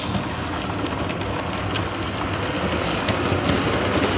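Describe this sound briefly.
OO gauge model steam train, double-headed by a Midland 4F and a Black Five, running along the track with a steady rolling rumble and faint clicking of wheels over rail joints.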